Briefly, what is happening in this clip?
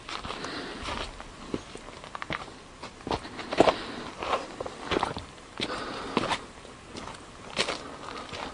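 Footsteps of a hiker on a dry dirt forest trail scattered with leaves and needles: a series of faint, irregular footfalls at a walking pace.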